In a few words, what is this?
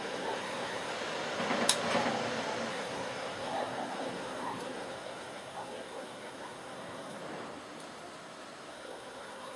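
background noise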